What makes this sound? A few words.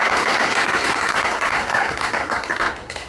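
applause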